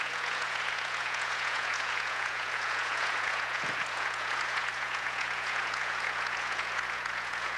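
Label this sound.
applause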